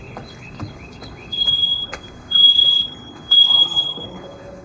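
A house alarm beeping, set off by the front door being opened: three loud high single-tone beeps about half a second long, one a second, starting about one and a half seconds in. Faint chirping and footsteps come before the beeps.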